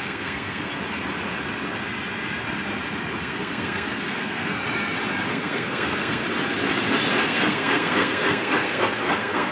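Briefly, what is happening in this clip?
Freight train cars of a mixed BNSF train rolling past at trackside: steel wheels clacking in quick rhythm over the rail joints over a steady rumble and rattle.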